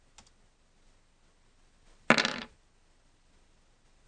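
Dice rolled onto a table: one short rattling clatter about two seconds in, lasting under half a second.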